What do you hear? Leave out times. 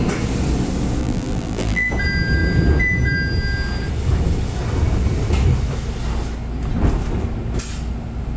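Inside a Jomo Electric Railway 700-series electric train pulling away.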